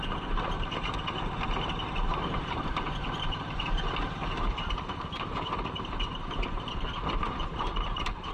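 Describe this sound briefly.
Motor tricycle's small motorcycle engine running steadily at low speed, heard from inside the passenger sidecar, with scattered rattles and clicks as it rolls over a cobblestone street.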